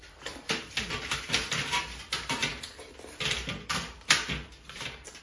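Close-up eating and drinking sounds: chewing, lip-smacking and slurping, with fingers wiping steel platters and steel tumblers handled. These come as a run of short clicks and knocks, with one sharper knock just before the end.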